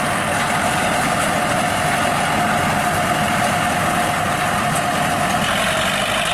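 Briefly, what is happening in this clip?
Rostselmash SK-4 self-propelled combine harvester running steadily as it drives across the field: its diesel engine and machinery make a loud, continuous drone.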